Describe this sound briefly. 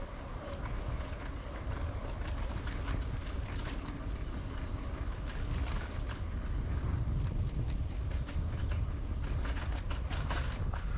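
A mountain bike riding along a city street: a steady low rumble of tyres and wind on the microphone, with frequent clicks and knocks as the bike rattles over cracked, patched asphalt.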